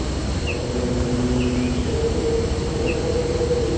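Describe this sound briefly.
Outdoor ambience in undergrowth.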